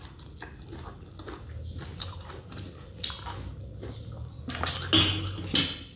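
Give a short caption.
Close-up crunching and chewing of shredded sour-mango salad.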